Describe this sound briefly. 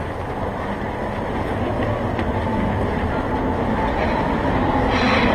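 Steady rumbling noise from a body-worn camera moving with someone walking through an indoor mall, mixed with the building's background hubbub. It grows gradually louder.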